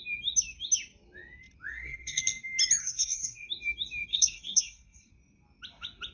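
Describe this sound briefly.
Tledekan gunung (hill blue flycatcher) singing.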